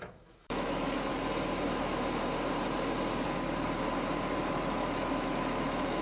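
50 W CO2 laser cutter running while it cuts clear acrylic: a steady machine whir with a constant high whine. It starts abruptly about half a second in and holds at an even level.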